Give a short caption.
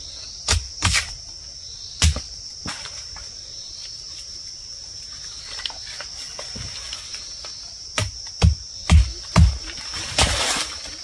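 Steady high-pitched drone of forest insects.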